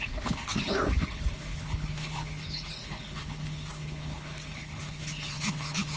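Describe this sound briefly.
Pomeranians panting as they play.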